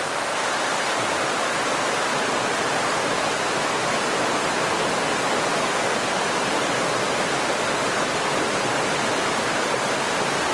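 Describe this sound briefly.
Forest stream rushing and splashing over boulders in small cascades, a loud, steady rush of water.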